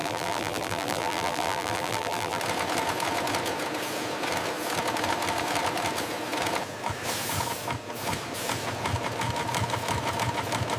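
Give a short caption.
Multi-head industrial sewing machine running at speed, stitching leather panels.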